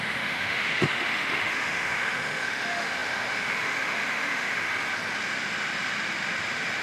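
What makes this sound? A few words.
food grinder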